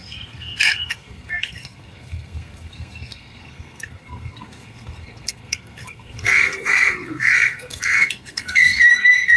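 Bird calling: four harsh calls in quick succession, then a fast run of repeated chirping notes near the end.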